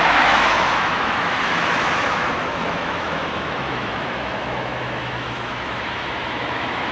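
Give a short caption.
Road traffic.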